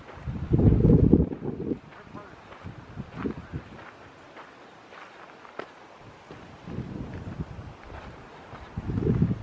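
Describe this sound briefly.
Wind buffeting the microphone in repeated low gusts, over the faint crunch and rustle of footsteps through dry grass and gravel.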